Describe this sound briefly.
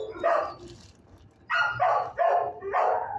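Dogs barking in a shelter kennel.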